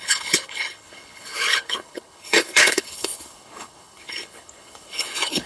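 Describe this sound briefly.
Hand bucket auger boring into dry soil: scattered metal scrapes and clinks.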